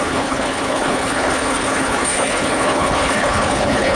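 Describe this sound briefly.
Unify UNION-50A thread rolling machine running idle: a steady mechanical hum with a few faint steady tones, growing slowly louder.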